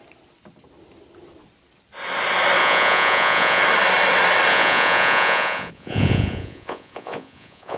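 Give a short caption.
Clicks and clatter of small stainless-steel washers, nuts and fittings being handled on a plastic tank.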